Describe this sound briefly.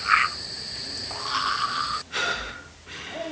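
Steady night-insect chirring with two short, louder noises over it.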